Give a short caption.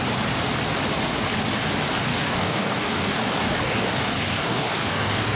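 Steady, even outdoor rushing noise with no distinct events.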